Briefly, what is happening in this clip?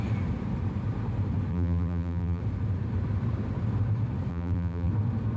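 Steady low rumble of a car driving at speed, heard from inside the cabin: tyre noise on a concrete road with engine hum.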